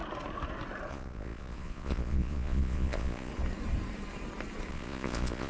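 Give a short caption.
Wind buffeting the microphone: a low, uneven rumble that swells and fades over a steady rushing noise.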